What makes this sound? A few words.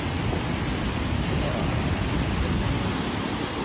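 floodwater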